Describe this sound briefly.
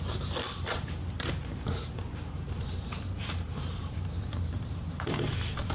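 Plastic pry tool clicking against the MSI GL62M laptop's plastic hinge cover as its little retainer clips are worked loose, in irregular sharp clicks.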